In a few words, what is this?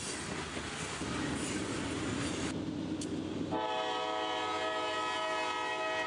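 freight train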